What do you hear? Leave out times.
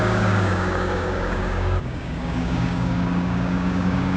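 Car engine running steadily on the move.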